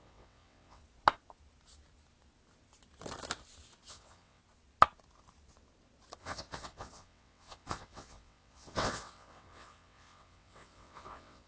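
A deck of cards being shuffled and handled: a few short bursts of cards sliding and riffling together, with a couple of sharp taps.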